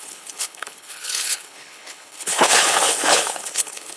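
Handfuls of dry beech wood chips poured into the top of a steel-pipe smoke generator, rustling and rattling down the pipe in bursts. There is a short burst about a second in and a longer one from about two and a half to three and a half seconds in.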